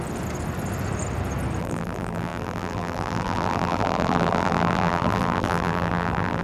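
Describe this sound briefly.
Road traffic: tow trucks in procession and cars driving past, engines and tyres running steadily.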